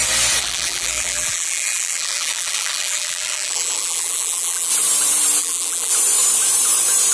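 Angle grinder's cutting disc running against steel as it cuts through a bicycle hub's axle. Its low part drops away about a second in.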